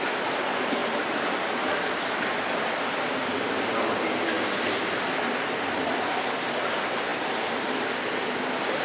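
Steady rushing and bubbling of water pouring into an aerated fish-holding tank.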